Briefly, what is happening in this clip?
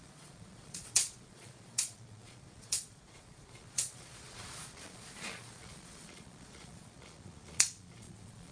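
Hand-held dog nail clippers snipping a dog's toenails.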